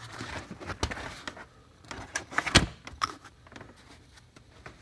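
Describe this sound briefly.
Plastic engine cover being handled and set back down onto the engine: scattered knocks and rubs with a few sharp clicks.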